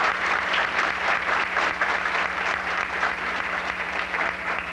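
Audience applauding: dense clapping from many hands that thins out toward the end.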